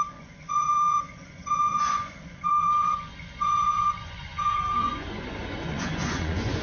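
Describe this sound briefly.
Back-up alarm of a GMC TopKick medium-duty truck beeping while it reverses.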